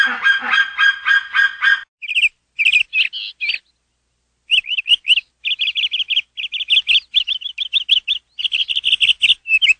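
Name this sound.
animal calls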